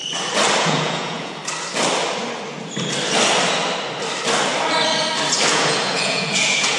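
Hardball doubles squash rally: the hard ball smacking off racquets and the court walls, a hit every half second to second.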